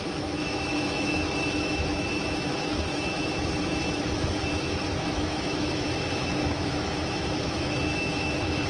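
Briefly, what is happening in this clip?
Steady jet aircraft noise with a constant droning hum.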